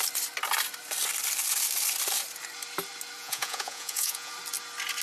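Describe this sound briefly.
Cardboard box and plastic packing being handled while a printer is unboxed: tape pulled off, flaps opened, irregular rustles, scrapes and knocks, with a few louder scraping stretches.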